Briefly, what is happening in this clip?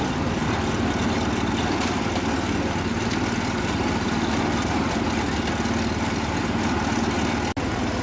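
An engine running steadily, with a steady low hum, amid outdoor market noise.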